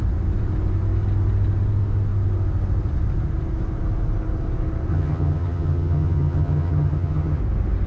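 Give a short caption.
Steady low engine rumble and road noise of a city bus driving in traffic, with wavering engine tones as it speeds up and slows.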